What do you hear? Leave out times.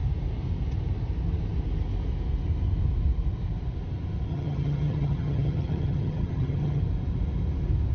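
Steady low rumble of a moving car, heard from inside the cabin: tyre, road and engine noise.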